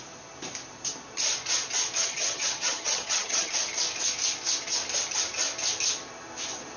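Handheld plastic trigger spray bottle spritzing repeatedly onto a canvas: one spritz, then a fast even run of about five hissing sprays a second for nearly five seconds, which then stops.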